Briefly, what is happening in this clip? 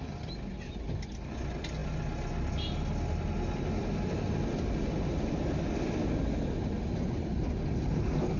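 Steady low engine and road noise of a moving vehicle.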